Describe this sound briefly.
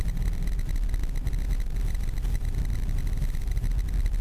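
Suzuki Grand Vitara driving slowly through deep snow, heard from inside the cabin as a steady low rumble of engine and tyres.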